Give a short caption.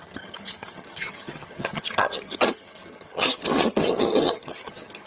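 Close-up eating sounds of a braised sheep's head: wet smacking and sucking on the meat.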